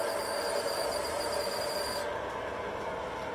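MTH O-gauge model trains running on three-rail track: a steady rumble of wheels on rail with the hum of the locomotive motors. A high-pitched whine stops abruptly about two seconds in, while the running noise continues.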